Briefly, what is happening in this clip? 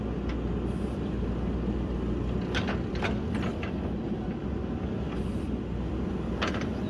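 JCB backhoe loader's diesel engine running steadily under load as the rear backhoe arm digs, with short knocks now and then from the bucket and arm working the dirt.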